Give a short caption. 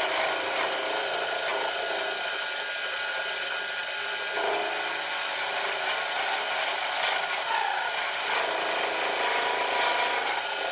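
Mini lathe running while its cutting tool turns down an oiled metal workpiece: a steady scraping cutting noise with a steady whine.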